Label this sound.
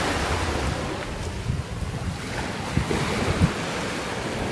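sea waves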